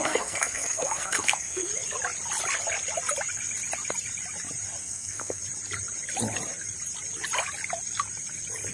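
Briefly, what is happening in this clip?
Muddy river water splashing and sloshing around a person wading through it, in irregular surges with his strides.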